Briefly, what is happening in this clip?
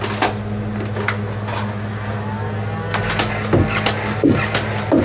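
Irregular sharp clicks and knocks of a Nerf battle: blasters being primed and fired, and foam darts hitting furniture and boxes.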